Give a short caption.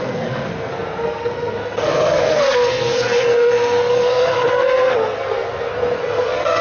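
2010 Formula 1 cars' 2.4-litre V8 engines heard trackside, a continuous high-pitched engine whine that rises and falls as the cars accelerate and lift off.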